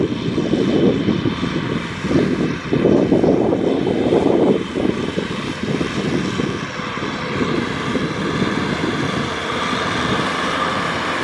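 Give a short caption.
Kubota M6040 tractor's four-cylinder diesel engine running under load as it pulls a trailer of rice sacks through mud.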